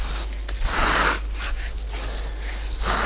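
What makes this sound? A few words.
spatula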